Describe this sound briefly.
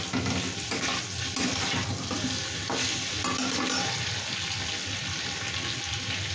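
Chicken pieces sizzling in hot oil in a kadai while a flat spatula stirs and scrapes them against the pan with many quick strokes.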